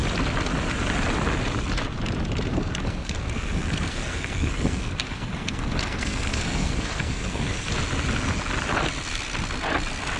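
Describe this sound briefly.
Wind buffeting the microphone of a mountain bike's on-board camera during a fast descent, over the rumble of knobby tyres on rock and dirt, with small rattles and knocks from the bike over rough ground.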